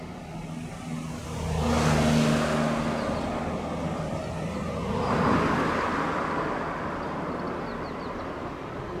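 Two vehicles passing close by, one swelling up and fading about one and a half seconds in and another about five seconds in, over a steady low engine hum.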